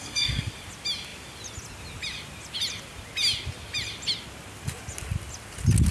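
A small bird chirping: short, high, falling chirps repeated about twice a second. Near the end comes a burst of low rumble.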